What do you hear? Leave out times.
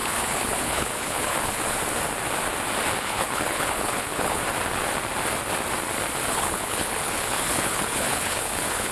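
Heavy rain pouring steadily, an even, dense wash of sound with no let-up.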